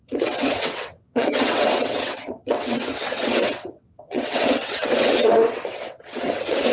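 Cups slid and shuffled across a tray, scraping in about six separate strokes of roughly a second each, with short silent gaps between.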